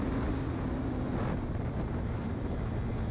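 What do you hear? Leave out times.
KTM Duke's single-cylinder engine running under a rider's camera, with heavy wind rush at road speed and the engine note gliding slowly.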